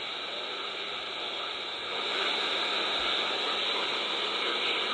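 Steady shortwave static hiss from the Eton Elite Satellit's speaker on its whip antenna, tuned to a weak AM station at 15770 kHz in sync mode with 4 kHz bandwidth, the station buried in noise and unlistenable. A faint steady hum sits underneath, and the hiss grows a little louder about two seconds in.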